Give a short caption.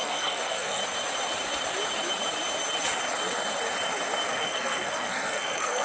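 Insects, such as cicadas, droning steadily as a high thin whine that holds one pitch throughout, over an even rustling hiss.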